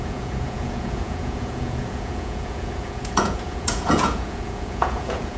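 Steady low hum of room tone. Just past the middle, a few short clicks and rattles as a soldering iron is set back in its coiled metal stand and harness wires are handled.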